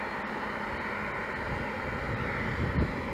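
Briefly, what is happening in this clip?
Boeing 767-300 freighter's jet engines running during pushback by a tug: a steady rush with a faint high whine.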